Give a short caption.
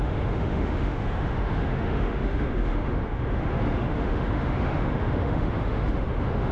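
Steady rushing wind on the microphone of a camera carried on a moving bicycle, heaviest in the low end and unbroken throughout.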